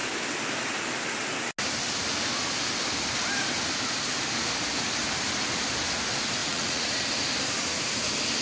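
Steady rush of a waterfall and a creek cascading over rocks, broken by a momentary dropout about one and a half seconds in.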